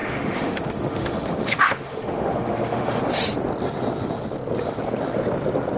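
Steady wind and sea noise on an open boat, with a short falling squeal about one and a half seconds in and a brief hiss about three seconds in.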